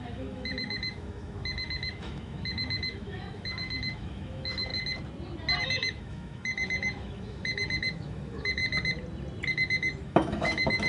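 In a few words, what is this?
alarm clock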